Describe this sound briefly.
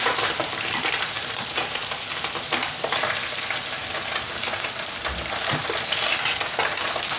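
Extra-firm tofu sizzling steadily in hot oil in a stainless steel frying pan.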